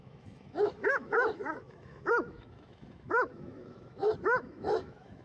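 Kangal shepherd dog barking: about ten short barks in irregular groups of one to three, each rising and falling in pitch.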